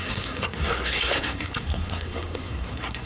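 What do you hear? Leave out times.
Shell of a roasted goose egg being cracked and peeled by hand: a scatter of small crackles and clicks.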